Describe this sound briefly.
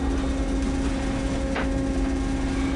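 Steady low mechanical hum of a ship's machinery, with a constant droning tone, heard inside a cabin.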